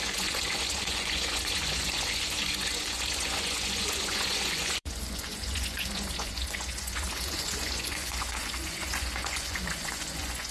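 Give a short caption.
Whole fish deep-frying in hot oil in a pan: a steady sizzle with fine crackling pops.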